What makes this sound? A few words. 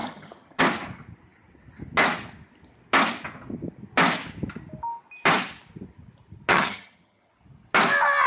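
microwave oven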